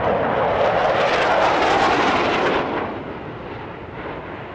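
Jet engine roar of F-4 Phantom fighters flying overhead, a loud rushing noise with a ragged crackle that drops off sharply about three seconds in to a fainter, steady jet rumble.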